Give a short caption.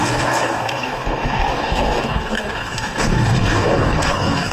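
Underwater sound of a scuba diver's breathing.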